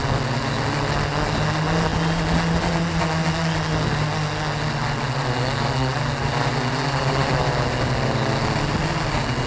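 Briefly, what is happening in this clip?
Tarot 680 Pro hexacopter's motors and propellers humming steadily in flight, the pitch shifting a little now and then as the throttle changes.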